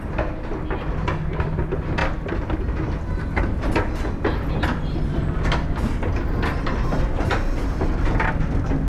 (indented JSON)
{
  "title": "Old Wooden Escalator - Macys New York, USA",
  "date": "2019-07-03 10:47:00",
  "description": "Old wooden escalator. Recorded with a Sound Devices Mix Pre and 2 Beyer Lavaliers.",
  "latitude": "40.75",
  "longitude": "-73.99",
  "altitude": "17",
  "timezone": "America/New_York"
}